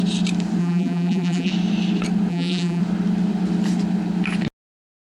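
Dark olive marker scratching faintly on fly-tying thread as the thread is coloured, with a couple of small clicks over a low steady hum. The sound cuts off abruptly near the end.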